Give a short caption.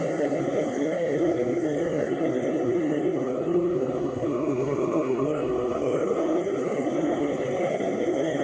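A WestJet Encore Dash 8 Q400 turboprop's engines and propellers run steadily as it taxis close by: a dense drone with a steady hum and whine.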